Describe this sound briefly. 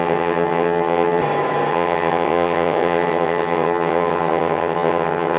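Metal lathe taking a continuous turning cut on a steel crane axle shaft: steady gear whine from the machine under the scraping hiss of the tool in the steel.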